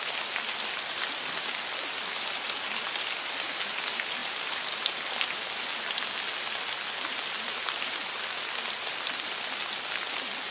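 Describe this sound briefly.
Steady rain: an even hiss with many small drop ticks.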